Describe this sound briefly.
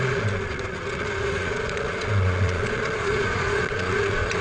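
Snowmobile engine idling low.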